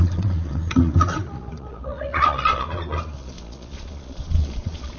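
Water splashing in a washbasin as hands scrub potatoes, then a short warbling call from farmyard fowl about two seconds in.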